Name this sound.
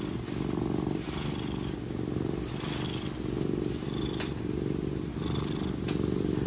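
cat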